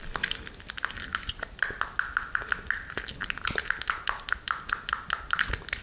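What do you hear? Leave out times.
Fast wet mouth clicks and pops made into a hand cupped over the mouth, close to a microphone.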